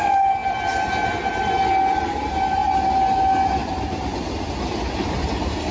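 A WAG-5 electric locomotive's horn held as one long steady note that dips slightly in pitch about half a second in and fades out around three and a half seconds in, over the steady rumble of a long rake of freight wagons rolling past.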